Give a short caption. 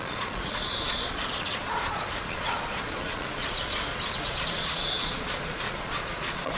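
Chef's knife slicing garlic on a wooden cutting board, light regular taps of the blade.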